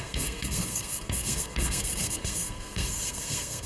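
Chalk writing on a blackboard: faint, irregularly spaced sharp taps and short scratches as letters are chalked on.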